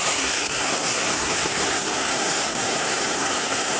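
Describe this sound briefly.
Large turbocharged diesel engine running steadily. A high whine wavers.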